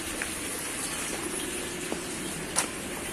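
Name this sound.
jerrycan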